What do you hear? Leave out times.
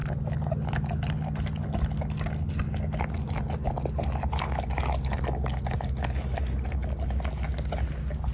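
Dogs eating dog food from a stainless steel bowl.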